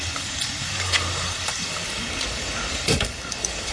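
Scattered light clicks and taps from a car being handled, then one sharp knock about three seconds in, like a car door or body lid being shut or opened.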